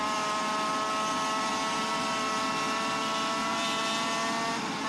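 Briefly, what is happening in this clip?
A modified Goped CY47 two-stroke engine with a Know Fear tuned expansion pipe, running at high revs under way. Its pitch climbs steadily as it pulls.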